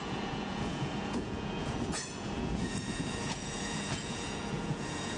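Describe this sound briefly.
Electric multiple-unit passenger trains running slowly over the station pointwork, the wheels squealing in shifting high tones on the curved track, with a steady rumble and scattered clicks from the rail joints.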